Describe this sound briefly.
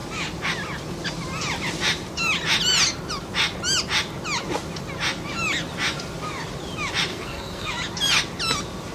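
A busy chorus of birds calling, with many short, harsh calls overlapping.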